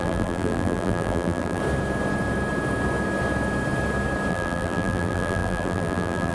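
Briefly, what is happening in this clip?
Tour helicopter's turbine engine and rotor running, heard from inside the cabin while it sits on the ground: a steady low rotor throb under a constant high turbine whine.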